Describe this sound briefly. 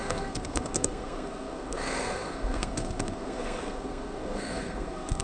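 Computer keyboard keys being typed in short, irregular clusters of clicks.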